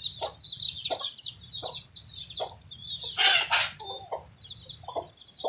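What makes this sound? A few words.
rooster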